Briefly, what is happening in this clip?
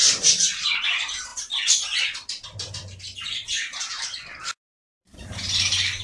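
A flock of budgerigars chattering continuously, with rapid chirps and warbles that overlap.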